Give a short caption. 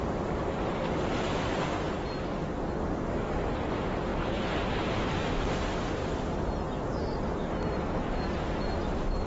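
Surf of the Baltic Sea heard from the coastal forest.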